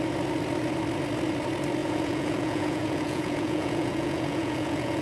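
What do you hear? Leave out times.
A few scattered clicks and knocks.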